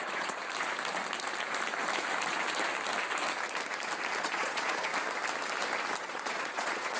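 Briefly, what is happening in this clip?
A large audience applauding steadily.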